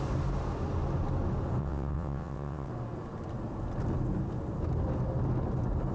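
Ford Focus Mk2 1.6 four-cylinder engine and road noise heard from inside the cabin while driving; the engine note eases off about two and a half seconds in, then builds again near the end.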